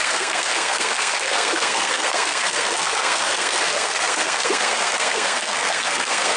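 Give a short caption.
Small river rushing and splashing over rocks through shallow riffles: a steady, even hiss of white water.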